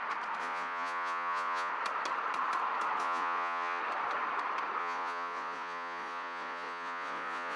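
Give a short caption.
Live-steam miniature ride-on train running along its track.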